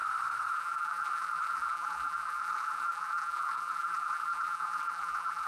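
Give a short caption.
Chorus of periodical cicadas: many insects calling together as one steady, unbroken drone.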